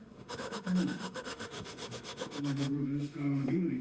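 Fast, even back-and-forth rubbing strokes on a small bugle's metal tubing, as in scrubbing or sanding it during restoration. The strokes start about half a second in and run for about two and a half seconds.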